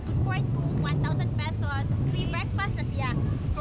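A woman talking over a steady low rumble of wind buffeting the microphone.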